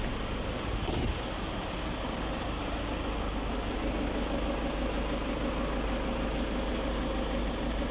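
A single loud clunk from the body of a Ford Kuga about half a second in, followed by a steady low hum.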